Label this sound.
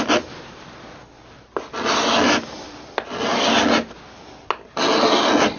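card scraper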